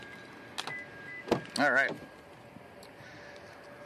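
Pickup truck door opening: the latch releases with a sharp click about one and a half seconds in.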